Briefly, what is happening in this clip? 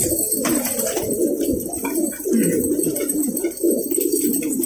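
A flock of domestic fighter pigeons cooing together in a small enclosed loft, many low overlapping coos forming a continuous murmur.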